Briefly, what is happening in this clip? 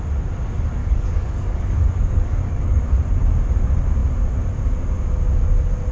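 Steady low rumble of a Škoda car's engine and tyres on the road, heard from inside the cabin while driving.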